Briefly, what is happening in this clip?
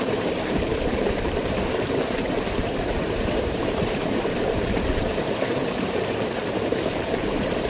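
Small rocky stream tumbling over boulders: a steady splashing rush of water.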